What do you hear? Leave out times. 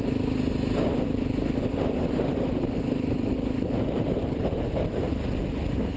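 Suzuki DR-Z400's single-cylinder four-stroke engine running at a steady cruise, with wind rushing over the microphone.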